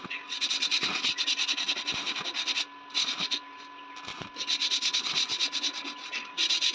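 Stick (arc) welding on iron bed-frame steel: the electrode arc crackles and sizzles in stretches, breaking off briefly a couple of times and restarting, strongest again near the end.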